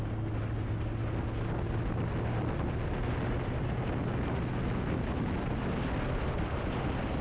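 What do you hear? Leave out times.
BMW K1200R Sport's inline-four engine running at steady road speed, under heavy wind rushing over the microphone.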